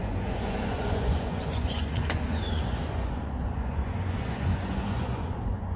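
Light handling sounds of a metal engine-oil dipstick being wiped in a cloth rag, with a few sharp clicks about two seconds in, over a steady low wind rumble on the microphone. A short falling bird chirp comes about two and a half seconds in.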